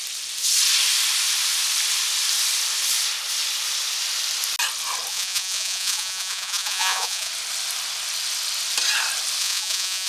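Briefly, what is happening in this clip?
Boiled mutton pieces frying and sizzling on a large iron tawa.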